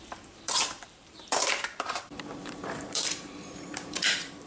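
A metal spoon scraping and clinking against a stainless-steel colander as flaked fish meat is scooped and tipped out, several sharp clatters a second or so apart.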